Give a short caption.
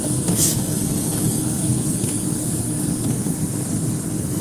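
Steady mechanical hum holding one constant tone, with a few faint clicks.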